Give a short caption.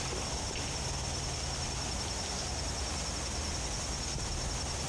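Pond-bank ambience: a steady high insect trill over a low rumble.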